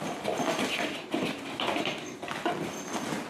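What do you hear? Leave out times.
A kitten scrambling and tumbling inside a fabric pop-up cat tent: rustling cloth with irregular knocks and scratches.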